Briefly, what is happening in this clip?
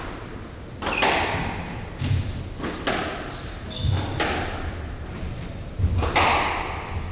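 Squash rally.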